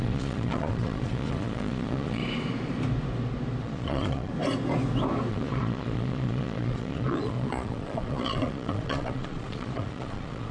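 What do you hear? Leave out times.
Scattered clicks and knocks of metal parts being handled and fitted onto an ice machine's auger assembly.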